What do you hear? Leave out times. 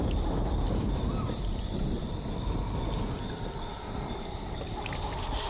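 Steady high insect chorus of the rainforest at night.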